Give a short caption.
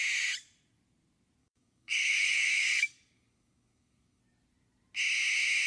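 Barn owl screeching.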